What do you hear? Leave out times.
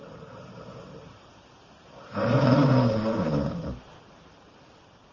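A man snoring.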